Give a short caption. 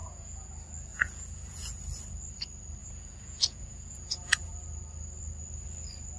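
Steady high-pitched drone of insects, a single unbroken tone over a low steady rumble.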